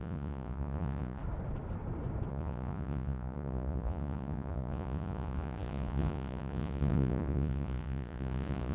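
Wind buffeting the microphone of a helmet camera on a moving electric scooter: a steady rough rumble, briefly louder about seven seconds in.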